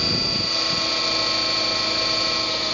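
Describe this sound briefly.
Align T-Rex 600 ESP electric RC helicopter in flight, heard from a camera mounted on the helicopter itself: a steady, high whine made of several tones over the rotor noise, shifting slightly in pitch as the throttle and load change.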